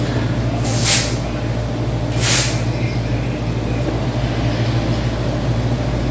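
Two short rips of Velcro as a weightlifting glove's wrist straps are pulled and fastened, about one second and two and a half seconds in, over a steady low hum.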